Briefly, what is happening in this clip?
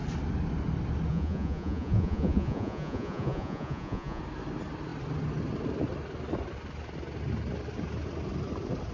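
Street traffic.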